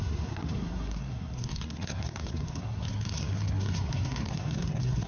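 Handling noise as a new Zippo lighter is brought out: a single click about half a second in, then a run of crackling and scraping from about one and a half seconds in, over a steady low rumble of street traffic.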